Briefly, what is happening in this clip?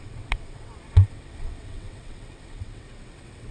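Wind buffeting a helmet-mounted camera's microphone as a mountain bike rolls over a dirt trail.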